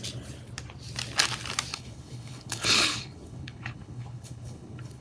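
Soft rustling and crinkling of lace and ribbon trims being handled and sorted, with scattered small clicks and a brief louder rustle about three seconds in.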